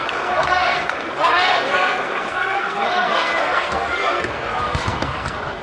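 Basketball arena crowd noise, with voices calling out over the play and players running on the hardwood court.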